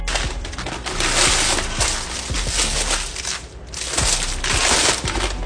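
A brown paper mailer being torn open, with loud rustling and ripping of paper in several bursts, then crinkling of plastic-wrapped packs of envelopes being handled.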